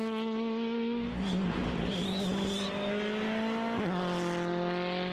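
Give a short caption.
Rally cars driving a special stage one after another. Their engines rev high and drop in steps through gear changes, with stretches of loud rushing noise as the cars pass.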